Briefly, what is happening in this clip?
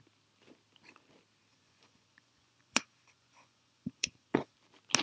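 A handful of faint, sharp clicks at irregular intervals.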